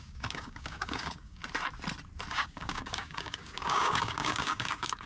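Mountain House freeze-dried meal pouch crinkling as a spoon stirs the rehydrating food inside, a string of short crackles and scrapes. About three and a half seconds in, a denser, louder crinkling as the pouch is folded and pinched shut at the top.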